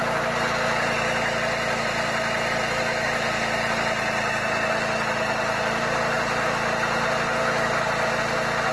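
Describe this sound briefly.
Baotian Rebel scooter's 72cc GY6 four-stroke single-cylinder engine idling steadily, heard close to the exhaust, while it warms up after a cold start at minus 10 °C.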